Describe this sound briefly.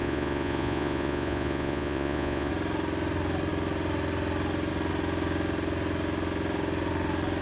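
Small boat's outboard motor running at a steady speed: a constant, unchanging engine drone.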